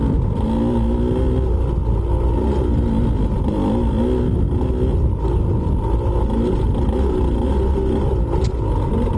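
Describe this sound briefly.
2015 Husqvarna TE125 125cc two-stroke dirt bike engine being ridden hard, its pitch rising and falling continually as the throttle is opened and closed.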